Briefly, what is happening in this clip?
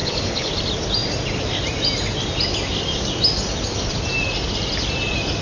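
Several small songbirds chirping and trilling, many short high phrases scattered throughout, over a faint steady background hiss.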